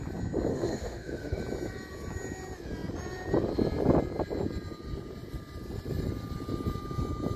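Radio-controlled delta-wing model jet flying overhead, its motor whining, with the pitch dropping about two and a half seconds in and then holding steady. A noisy low rush, loudest about three and a half seconds in, runs underneath.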